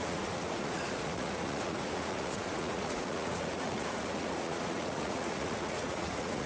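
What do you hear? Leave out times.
Steady rushing wind noise.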